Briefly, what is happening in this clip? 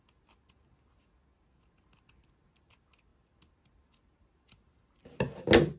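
Scissors snipping through white felt in many small, faint cuts as an oval piece is trimmed out.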